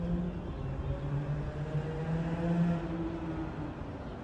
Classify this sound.
Soundscapes > Urban